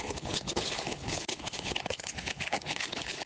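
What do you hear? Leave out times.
Clear plastic packaging bags crinkling as they are handled and folded, a dense run of small crackles.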